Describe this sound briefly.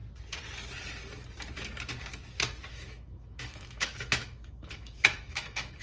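Pencils and a metal pencil tin being handled.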